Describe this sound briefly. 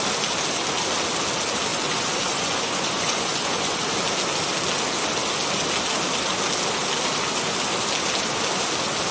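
Steady rain falling, a dense, even patter of drops with no thunder.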